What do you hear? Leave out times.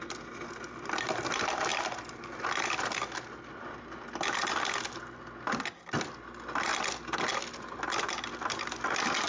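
Refrigerator door ice dispenser running in about six bursts, ice clattering and rattling down the chute into a plastic cup, with a few sharp knocks between bursts.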